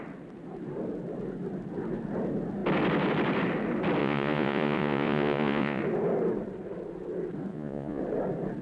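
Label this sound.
machine gun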